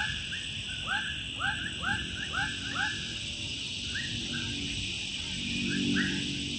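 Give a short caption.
Evening wildlife chorus.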